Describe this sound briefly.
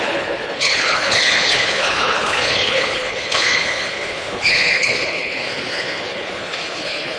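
Echoing sports-hall ambience during badminton play: scattered sharp hits of rackets on shuttlecocks from the courts, mixed with voices around the hall.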